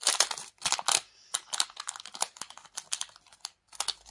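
Hands handling small jewellery-making materials at the work surface: irregular rustling and crinkling, densest in the first second or so, then scattered light clicks.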